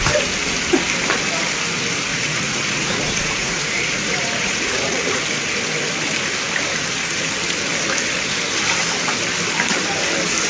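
Steady, rain-like hiss of water, with a few faint knocks.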